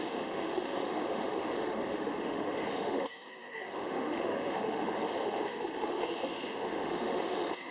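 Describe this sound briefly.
Loaded railroad flatcars of a freight train rolling steadily past, with wheels rumbling and rattling on the rails. Short high-pitched wheel squeals come and go throughout.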